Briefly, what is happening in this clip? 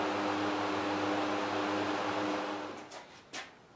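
Electric fans running steadily: an even rush of air over a constant motor hum.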